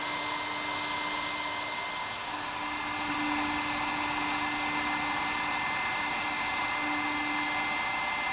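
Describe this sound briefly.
Hobby CNC milling machine cutting aluminium with a small end mill under coolant.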